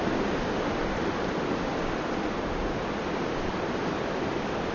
Summer Beach Storm
Ambient sound of waves on a beach during storm. August 2021. Recorded on Zoom Hn4 Pro with Rode Videomic microphone. Some wind noise despite dead cat.
Bournemouth, cliff, sea, storm, United-Kingdom, waves, wind